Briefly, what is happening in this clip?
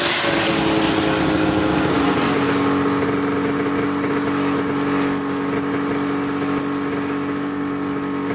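Snowmobile engine revving up and down.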